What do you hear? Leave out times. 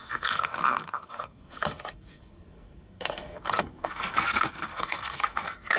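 Cardboard boxes and packaging being opened and unpacked by hand: bursts of rustling and scraping with sharp taps and clicks, separated by short pauses.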